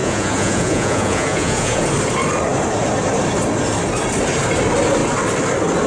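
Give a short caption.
Freight train tank cars rolling past close by: a steady, loud rumble and clatter of steel wheels on the rails.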